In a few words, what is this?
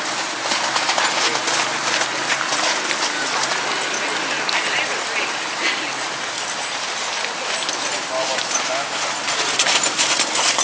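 horse hooves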